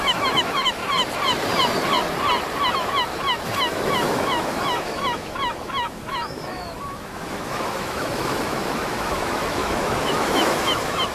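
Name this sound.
surf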